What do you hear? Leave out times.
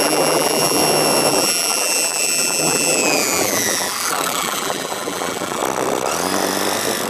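Electric motor of a HobbyZone Super Cub RC plane whining as it spins the propeller, heard from on board with wind rushing past.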